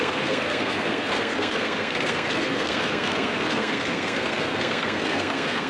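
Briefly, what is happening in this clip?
Model railway train running along the layout's track: a steady rolling rumble with many small clicks of the wheels over the rail joints.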